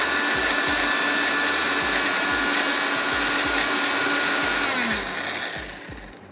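Electric blender running steadily as it blends a thick tamarind and date chutney, then switched off about five seconds in, the motor whine falling as it spins down.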